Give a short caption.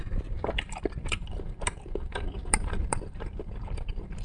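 Metal spoon and fork clinking and scraping against a china plate and a small glass bowl, a dozen or so scattered sharp clinks, with quiet chewing of pelmeni in between.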